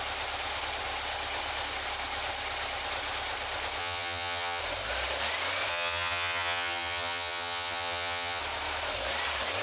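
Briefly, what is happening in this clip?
Freshly built 2110cc air-cooled VW flat-four with dual carburettors idling steadily on an engine test stand.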